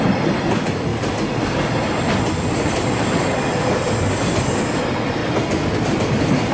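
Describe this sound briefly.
Freight train of Koki 104 container flat wagons rolling past close by, the wheels clattering steadily over the rail joints.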